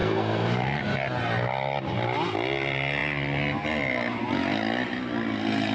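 Several dirt-bike engines revving hard under load as the bikes accelerate up a hill. Their pitch rises and falls repeatedly.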